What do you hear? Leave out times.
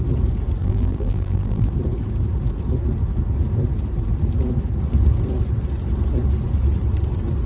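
Steady low rumble of a car driving on a wet freeway, heard from inside the cabin: road and engine noise.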